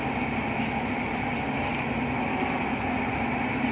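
Truck-mounted loader crane running steadily, the truck's engine and hydraulics working the boom as it holds and swings a small truck in the air. A constant mechanical drone with a low steady hum.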